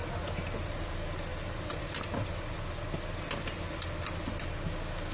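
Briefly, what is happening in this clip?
Sharp metallic clicks and taps from hands working on a clutch pedal bracket and its return spring under a dashboard, heard over a steady low hum.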